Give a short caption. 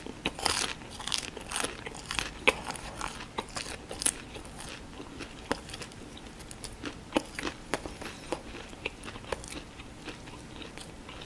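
Breaded fried cheese sticks being bitten and chewed close to the microphone: crisp crunching from the coating.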